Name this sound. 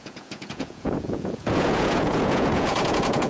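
bamboo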